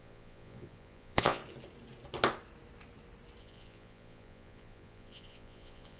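Metal split key ring and keychain hardware clinking as a charm is worked onto it: a sharp double click about one and a half seconds in, another click a second later, then faint small ticks near the end.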